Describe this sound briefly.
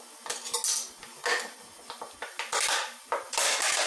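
A metal can being worked open.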